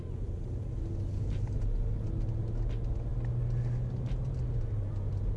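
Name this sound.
car interior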